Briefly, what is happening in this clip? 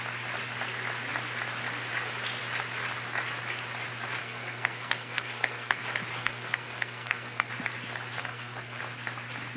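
Congregation applauding.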